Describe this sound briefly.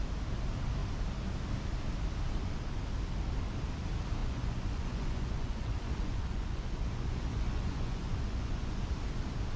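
La Fortuna waterfall pouring into its plunge pool: a loud, steady rush of falling and churning water.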